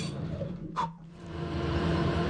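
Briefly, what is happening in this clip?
Harrison lathe running steadily with its chuck spinning, a steady low machine hum.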